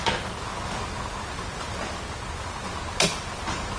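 Output relay of a Johnson Controls A419 temperature controller clicking once, sharply, about three seconds in, as the controller cuts in with the probe temperature at 83°F. A fainter tick comes just after the start, over quiet room tone.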